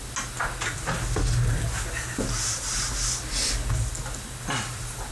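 A felt eraser rubbing across a chalkboard, with scattered light taps and knocks, over a steady low hum.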